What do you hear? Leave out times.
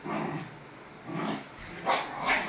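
Small Pomeranian dog growling and barking in rough play.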